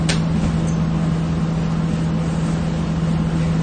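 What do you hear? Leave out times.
A steady low hum under a faint hiss.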